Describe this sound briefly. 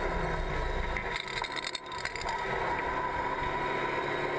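Locost race car's engine heard from its open cockpit at racing speed. The revs climb and fall back a few times at gear changes and lifts.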